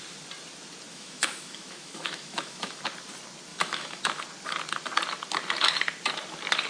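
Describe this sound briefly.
Golden apple snails cooking in a pan of bubbling sauce.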